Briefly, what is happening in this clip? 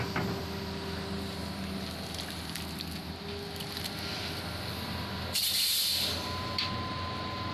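Diesel engines of a Hitachi crawler excavator and a truck running steadily while the excavator loads onto the flatbed.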